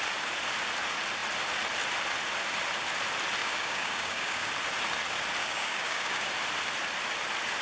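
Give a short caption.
Steady rain falling on tiled rooftops: an even, unbroken hiss that holds at the same level throughout.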